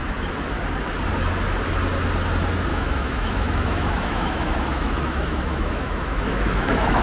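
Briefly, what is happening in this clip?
City street traffic.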